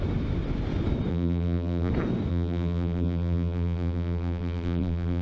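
Steady wind rush on the microphone from riding a 2014 Honda Grom motorcycle, with its engine running underneath.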